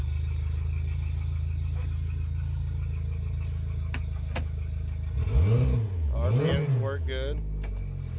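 Pontoon boat's outboard motor idling steadily in neutral, then revved up and let back down twice in quick succession about five and a half and six and a half seconds in, before settling back to a smooth idle.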